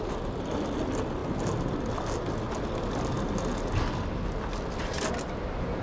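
Metal airport luggage trolley rolling over paving stones: its wheels rumble steadily and the wire basket rattles and clicks, with a louder knock about three and a half seconds in.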